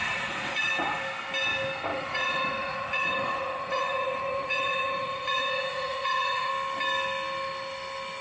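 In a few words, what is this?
locomotive bell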